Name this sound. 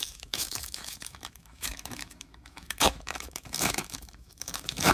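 card pack wrapper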